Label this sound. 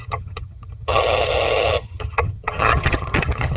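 cable tester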